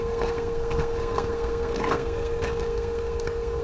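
Small cardboard blind box and plastic packets being handled and opened by hand, with faint crinkling and irregular light clicks, over a steady electrical hum.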